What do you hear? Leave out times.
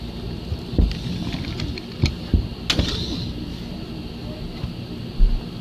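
Hands handling Lego bricks and a block of dice on a tabletop: several separate plastic clicks and knocks.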